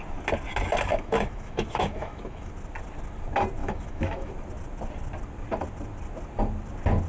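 Scattered light metallic clicks and knocks from a small bench milling machine being adjusted by hand to set a further 0.020 in depth of cut. The last knock, near the end, is the loudest.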